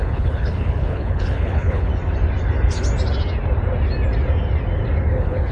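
Small birds chirping now and then, with a quick run of chirps about three seconds in, over a steady low rumble.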